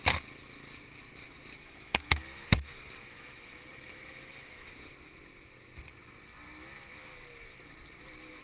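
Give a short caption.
Honda CRM250 single-cylinder two-stroke dirt bike engine running at low revs, its pitch rising and falling with the throttle.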